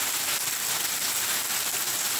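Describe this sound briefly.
Steady rain falling: a constant even hiss with many small drop ticks throughout.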